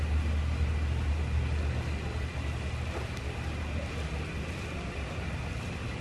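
Steady low rumble with a faint, steady high-pitched whine: the background noise of a large indoor hall.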